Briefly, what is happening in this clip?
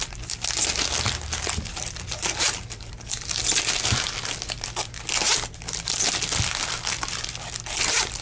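Foil wrappers of 2019 Bowman baseball card packs crinkling and tearing as packs are ripped open and the cards handled, in irregular bursts.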